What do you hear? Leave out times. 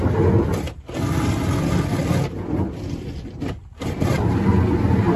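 Hose spray pattering on a car windshield and a wash mitt scrubbing and rubbing across the glass, heard from inside the car.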